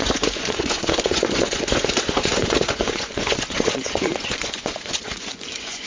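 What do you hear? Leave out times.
A rolled diamond painting canvas in its plastic wrapping being unrolled and flattened by hand.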